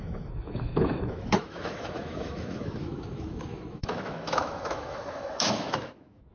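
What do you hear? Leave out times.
Skateboard wheels rolling on concrete, with several sharp clacks of the board being popped and landing.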